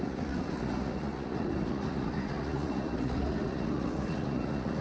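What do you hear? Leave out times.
Steady low rumble in a subway station passageway, with a subway train running on the tracks nearby.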